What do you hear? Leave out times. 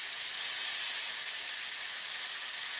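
Flameweld 50-amp air plasma cutter cutting through 4 mm steel plate at 35 amps on 110 volts.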